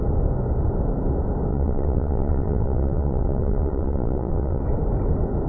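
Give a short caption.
Steady, low, even rushing of a wide multi-tiered waterfall pouring into a pool, with no change throughout.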